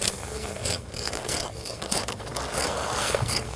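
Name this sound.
scissors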